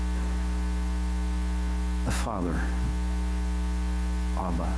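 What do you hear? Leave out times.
Steady electrical mains hum, a low buzz with a ladder of even overtones, running under two brief spoken words.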